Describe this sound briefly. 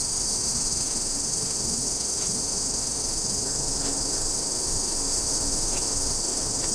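Steady, high-pitched chorus of forest insects, unbroken throughout.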